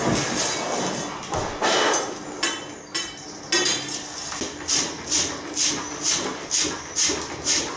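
A copper pipe deburring and cleaning tool being twisted on the cut end of a copper pipe, scraping off the burr. There are a few irregular scrapes at first, then a steady run of about two strokes a second from about halfway through.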